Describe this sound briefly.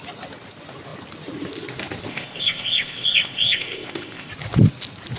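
A flock of rock pigeons feeding, with soft low cooing now and then among faint pecking and wing-flutter clicks.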